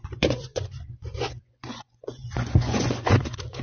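Cardboard box and plastic wrapping being handled: irregular rustling and scraping with a few sharp clicks, broken by a brief silent gap about halfway through.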